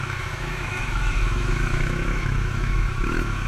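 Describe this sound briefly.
Motorcycle engines revving and idling during wheelie stunts.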